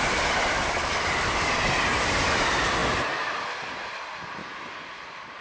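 Amtrak passenger cars passing close at speed: a loud, steady rush of steel wheels on rail with a high whine sliding slowly lower. It drops off sharply about three seconds in as the tail of the train goes by, then fades as the train recedes.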